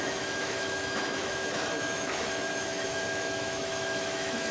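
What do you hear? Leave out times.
Amada Wasino Meister G3 CNC surface grinder running.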